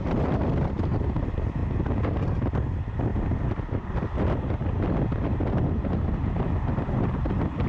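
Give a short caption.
Heavy wind buffeting the microphone held out of a moving train's carriage window, over the steady low rumble of the coaches running on the track.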